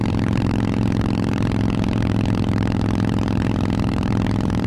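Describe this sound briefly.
Harley-Davidson Forty-Eight's air-cooled 1200 cc V-twin through a Vance & Hines exhaust, pulling the bike along.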